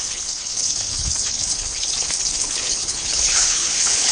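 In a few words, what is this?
frying fish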